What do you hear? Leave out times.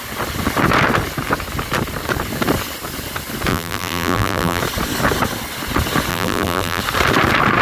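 Rough sea waves crashing and surging against a concrete sea wall, with wind buffeting the microphone.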